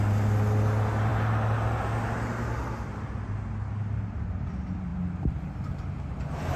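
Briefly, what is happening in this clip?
Street traffic.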